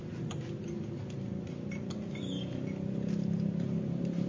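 Light metal clicks and taps as a piston is worked off its connecting rod by hand and with a small pick. Under them runs the steady low rumble of a running vehicle engine, which grows louder toward the end.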